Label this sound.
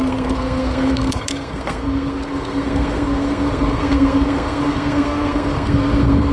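e-bike motor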